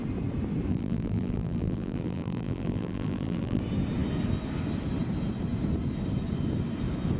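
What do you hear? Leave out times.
Twin jet engines of a Boeing 757 airliner spooling up on the runway for departure.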